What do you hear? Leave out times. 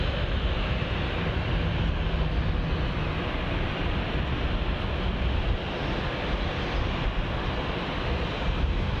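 Jet engine noise from a taxiing Boeing 737-700 BBJ, whose CFM56-7 turbofans are at low taxi power: a steady rumble and hiss.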